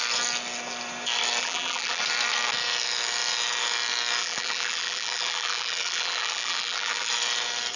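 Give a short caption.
Woodworking machines running and cutting pine boards.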